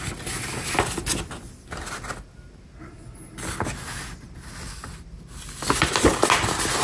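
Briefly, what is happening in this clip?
Paper and a cardboard parcel being handled.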